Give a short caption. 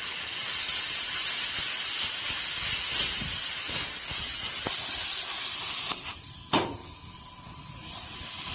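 Metal-cutting torch hissing steadily as it cuts a circle out of a steel sheet.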